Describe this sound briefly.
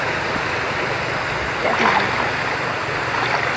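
Steady outdoor noise of wind and river water, with light splashing from people swimming.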